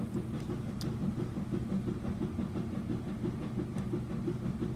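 A faint, steady low hum in the background, with a light click just over half a second in.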